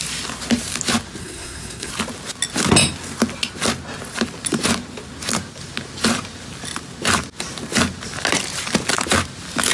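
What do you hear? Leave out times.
Hands squeezing, stretching and pressing slime, making irregular sticky crackles and pops.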